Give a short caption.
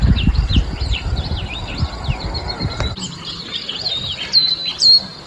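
Small birds chirping over and over, many short, high, downward-sliding chirps.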